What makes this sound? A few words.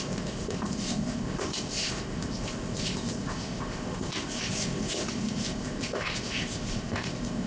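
footsteps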